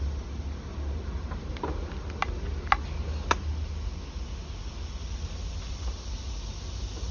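Outdoor ambience heard from a screened-in porch: a steady low rumble, with a few faint clicks between about one and a half and three and a half seconds in.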